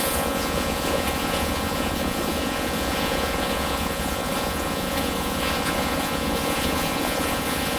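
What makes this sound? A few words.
pool water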